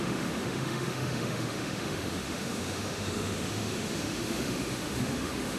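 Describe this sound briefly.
City street traffic on a wet road.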